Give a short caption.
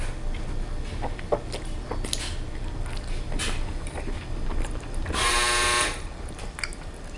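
A person chewing a mouthful of creamy pasta, with small wet mouth clicks.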